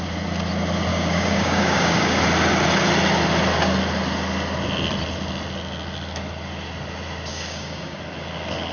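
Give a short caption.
ČD class 810 diesel railbus pulling away and running past.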